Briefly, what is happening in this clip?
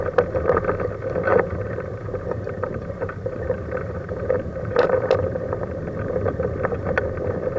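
Kuschall K-Series manual wheelchair with a FreeWheel front wheel rolling along an asphalt road: a faint steady rumble from the tyres.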